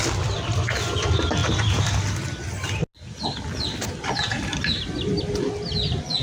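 Chicks peeping: a run of short, falling cheeps, two or three a second, starting about halfway through. Before that come a few light clinks, like a metal pot lid and ladle knocking.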